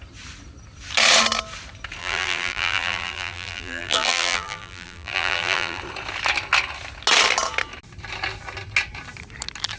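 Handfuls of wet snail shells dropped into a stainless steel bowl: three loud, brief clattering crashes about three seconds apart, the bowl ringing faintly. Water swishes and small shell clicks come in between as the next handful is scooped from the washing water.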